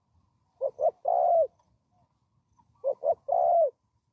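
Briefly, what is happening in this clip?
Spotted dove cooing, about a dozen calls, each a couple of quick notes and a longer one.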